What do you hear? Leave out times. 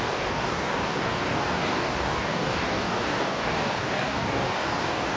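Hailstorm pouring down: a steady, dense hiss of falling hail and rain that does not let up.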